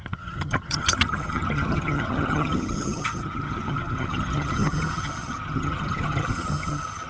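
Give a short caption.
Underwater sound heard through a camera housing: a low, churning rumble and gurgle of water and a diver's exhaust bubbles, with a steady high tone beneath it.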